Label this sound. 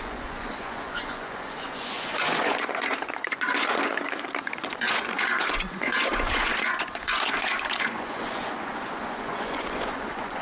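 snail shells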